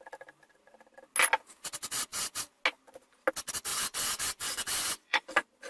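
Aerosol spray can hissing in several short bursts, then one longer spray of nearly two seconds. There are a few sharp clicks and knocks as the can and the wooden plate are handled.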